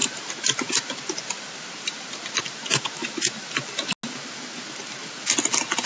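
Computer keyboard keystrokes, faint and irregular, as a file name is typed. A quick run of keys comes about three quarters of the way through.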